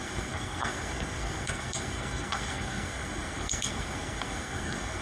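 Computer mouse clicking a few scattered times over faint room hiss, with a quick double-click about three and a half seconds in.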